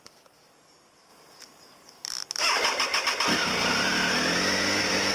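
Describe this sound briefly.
Triumph Speed Triple 955i's fuel-injected inline three-cylinder engine started after a repair of its split idle-air-control-valve vacuum hose. A few faint clicks.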